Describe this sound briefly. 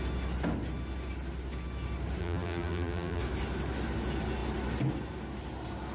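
Heavy tow truck's diesel engine running steadily under load while pulling a stuck dump truck out of swamp mud, with a reversing beeper sounding and voices in the background.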